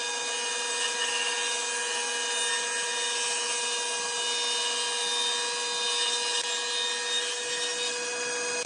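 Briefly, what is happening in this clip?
Table saw running with its blade ripping a wooden board.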